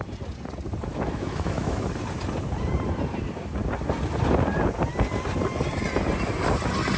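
Seven Dwarfs Mine Train roller coaster running fast along its track, its wheels rumbling and rattling, with wind buffeting the microphone. A few short rider shouts break through now and then.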